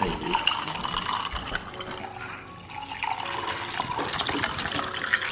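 Soya milk being poured from a can into a glass of ice, a steady stream of liquid splashing as the glass fills.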